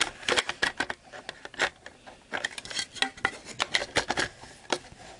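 Irregular plastic clicks and knocks as the battery and top cover are handled at the battery compartment of a plastic electric airsoft rifle.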